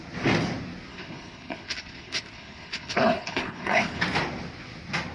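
Dishes being washed by hand: plastic plates knocking and clattering against a plastic basin and pots, with water sloshing in the basin. There are a handful of separate knocks, the loudest about three seconds in.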